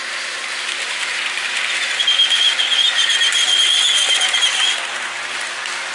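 HO-scale model freight cars rolling along the track with a steady running hiss. A high-pitched squeal joins in about two seconds in and fades out about four and a half seconds in.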